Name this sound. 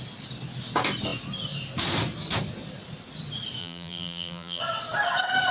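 rooster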